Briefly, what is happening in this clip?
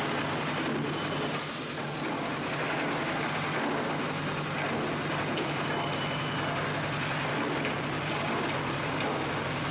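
Sinotruk HOWO dump truck's diesel engine running steadily at raised revs, driving the hydraulic pump as the ram lifts the loaded tipper bed.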